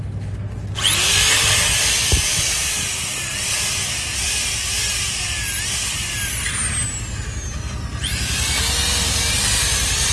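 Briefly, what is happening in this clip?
Corded electric drill boring through aluminium profile in two long runs. The motor's whine sags and recovers again and again as the bit bites. Later come a few sharp clicks over a low steady hum.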